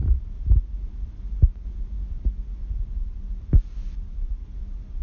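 Chopped onions frying in oil in an open pressure cooker: a steady low hum with a few soft, scattered pops.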